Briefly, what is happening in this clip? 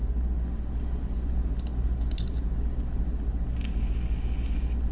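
Steady low rumble of background noise under a desktop screen recording, with scattered mouse and keyboard clicks.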